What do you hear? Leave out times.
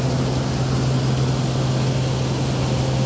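New Holland TX65 combine harvester running steadily while harvesting wheat: a constant low engine hum under the even rushing noise of the machinery.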